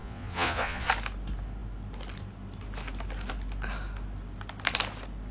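Handling noise close to the microphone: a scatter of soft taps, rustles and scrapes, like fingers working a phone, with louder rustles about half a second and a second in and again near the five-second mark.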